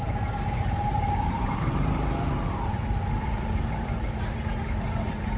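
Street traffic: vehicle engines running and idling with a steady low rumble, one engine note rising and falling briefly about one and a half seconds in.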